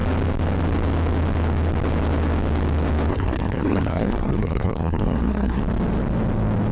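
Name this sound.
car engine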